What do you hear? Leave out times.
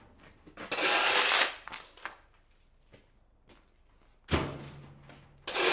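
Steel shovel scraping dirt off a concrete slab: a sharp clink of the blade on the concrete.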